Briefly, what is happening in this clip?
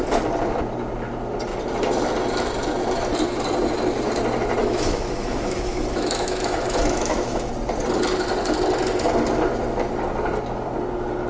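Benchtop drill press running steadily, its bit boring holes into a pine board through the cutouts of a metal faceplate. The motor hum stays constant while the cutting noise over it rises and falls from hole to hole.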